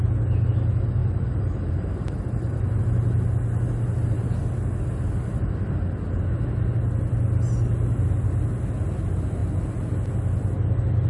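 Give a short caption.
Towboat diesel engines pushing a loaded barge tow upriver: a steady, deep rumble.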